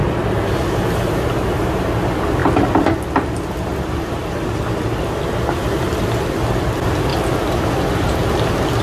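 Flour-coated chicken pieces deep-frying in hot oil, a steady sizzle and bubbling. A few brief knocks come close together about three seconds in.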